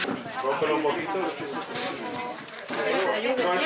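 Indistinct speech, several people talking over one another, with a short hiss at the very start.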